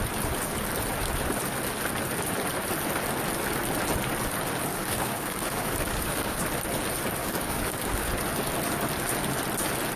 Raining outside, under a porch roof.
nature, outside